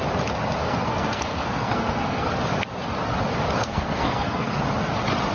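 Steady rush of a river's running water, with a brief dip about three seconds in.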